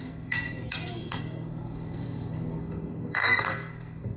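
A steel spoon clinking and scraping against a stainless-steel bowl as a wet spice paste is scraped off into it: a few light clinks in the first second and a half, then a louder ringing clink about three seconds in.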